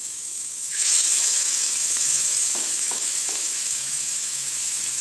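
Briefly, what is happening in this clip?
Raw chicken burger patties frying in refined oil in a shallow nonstick pan.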